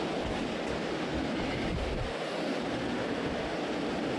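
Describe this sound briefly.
Steady rushing of a spring-fed cave stream running under and among boulders.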